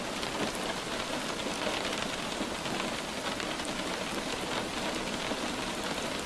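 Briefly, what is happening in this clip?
Steady rain: a soft, even hiss with scattered faint drop ticks.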